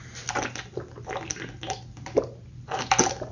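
A person gulping water from a plastic water bottle: a run of soft, irregular swallows, thickest about two and a half seconds in.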